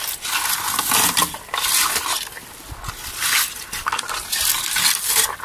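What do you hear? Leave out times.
Red plastic berry picker raked through low bilberry bushes: a series of rustling, crackling swishes of leaves and twigs, one stroke after another.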